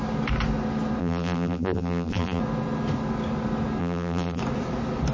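Computer keyboard and mouse clicks, about ten single clicks spread irregularly, over a faint steady hum.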